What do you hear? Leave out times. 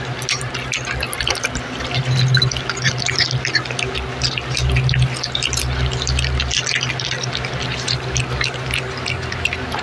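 Three cats chewing and smacking on soft chunks of chicken adobo and liver: a dense, irregular run of small wet clicks with no break.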